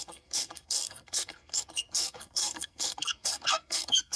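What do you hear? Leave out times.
Socket ratchet on an extension clicking as it tightens a hose clamp on a car's air intake hose; a noisy ratchet. A few scattered clicks.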